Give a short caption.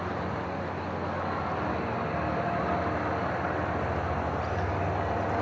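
A motor engine running steadily.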